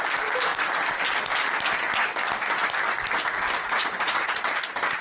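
Audience applauding, many hands clapping in a dense patter that eases off slightly near the end.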